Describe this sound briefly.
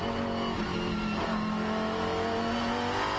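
Lamborghini Huracán GT3 race car's V10 engine heard from inside the cockpit at speed on track, the pitch climbing through the revs and dropping sharply at each gear change, with longer falls in pitch where it slows.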